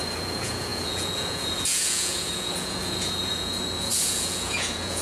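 Tri-Rail bilevel passenger coaches rolling past at close range: continuous rumble of wheels on rail with a steady high-pitched wheel squeal. Two short bursts of hiss come about two and four seconds in.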